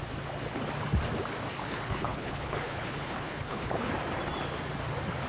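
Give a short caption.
Flowing river water.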